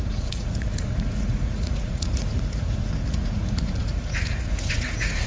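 Bernese mountain dog puppy chewing a dry fallen leaf in the snow: scattered small crackles and crunches, the loudest right at the start, over a steady low rumble.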